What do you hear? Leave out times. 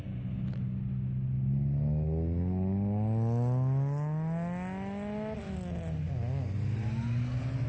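Car engines accelerating hard as they pass one after another, each rising in pitch through a gear and dropping sharply at the change, over a steady low exhaust rumble.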